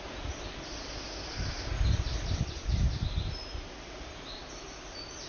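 Outdoor ambience of small birds singing, with high whistled notes and quick trills, over a low rumble that swells for about two seconds in the middle.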